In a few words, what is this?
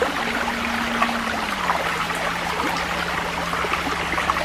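water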